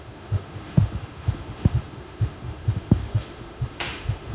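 Soft, irregular low thumps from a body moving on a yoga mat over a steady low hum, with a breath about four seconds in.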